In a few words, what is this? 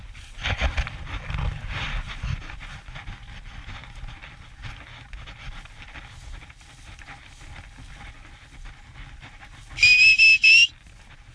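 dog whistle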